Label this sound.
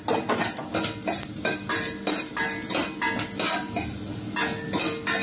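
spoon stirring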